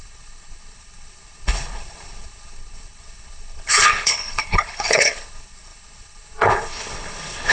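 Glassware and crockery clinking and knocking as things are handled on cabinet shelves: a single sharp knock about one and a half seconds in, a run of small clinks around the middle, and a heavier knock near the end, the loudest sound.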